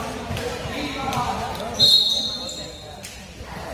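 A referee's whistle blown once about halfway through: a single steady shrill blast lasting about a second. Spectator chatter can be heard before it.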